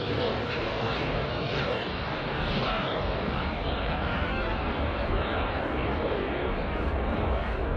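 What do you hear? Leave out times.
Boeing 747 (VC-25A) jet engines on landing approach.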